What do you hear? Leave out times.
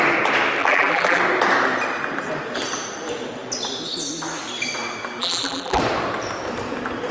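Table tennis balls clicking off bats and tables in a sports hall, scattered sharp clicks from several tables, over a steady background of voices and hall noise.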